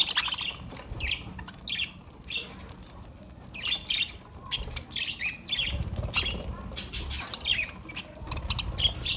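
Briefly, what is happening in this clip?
A flock of budgerigars chattering.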